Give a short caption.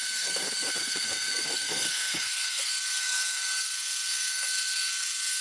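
Small electric rotary carving tool running at a steady high whine while its burr grinds into wood.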